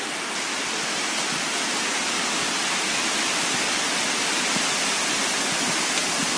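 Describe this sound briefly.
Steady outdoor hiss of wind and rustling.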